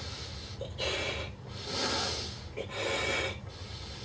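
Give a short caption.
A 90 cm (36-inch) Qualatex latex balloon being blown up by mouth: a series of breathy rushes as breaths are drawn in and blown into the balloon.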